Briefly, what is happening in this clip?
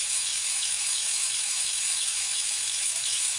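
Small DC gear motors of a homemade seed sheller.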